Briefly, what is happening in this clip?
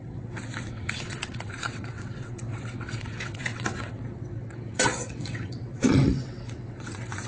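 Metal ladle clinking and knocking against a round metal tray as milk is ladled over stacked güllaç sheets: irregular clinks.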